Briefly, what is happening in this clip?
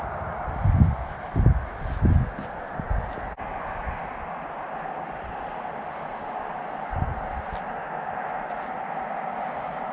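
Steady rushing noise.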